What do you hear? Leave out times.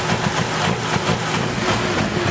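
Mitsubishi Lancer Evolution rally car's engine running, heard from inside the cabin, with a steady rapid crackle of pops.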